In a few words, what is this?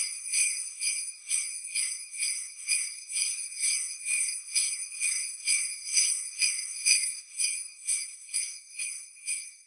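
sleigh bells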